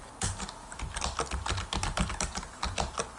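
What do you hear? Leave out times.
Typing on a computer keyboard: quick, irregular runs of key clicks broken by short pauses, over a steady low hum.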